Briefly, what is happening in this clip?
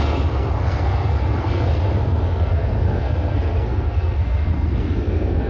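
Two CFM56 turbofans of a Delta Boeing 737 running at high power as the jet speeds down the runway.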